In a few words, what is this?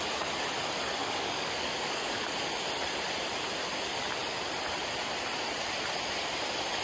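stream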